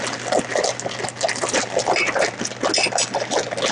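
Thin clear plastic bag crinkling and rustling in the hands as it is opened, a run of short, irregular crackles.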